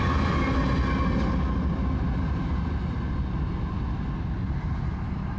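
Union Pacific diesel locomotive of an empty coal train passing at speed, wheels rumbling on the rails. High thin tones fade out about a second in, leaving a low rumble that slowly dies away as the train moves off.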